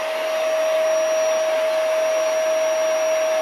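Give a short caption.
An electric appliance motor running steadily.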